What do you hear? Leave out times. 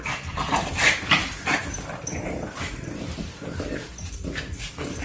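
A French Bulldog and a Boston Terrier puppy play-wrestling, making dog noises mixed with scuffling in short, irregular bursts throughout.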